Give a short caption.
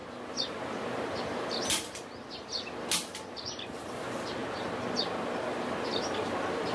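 Rustling and crackling of a white adhesive strip being peeled and pressed along a wooden window frame, broken by several sharp snaps. Short high chirps repeat in the background.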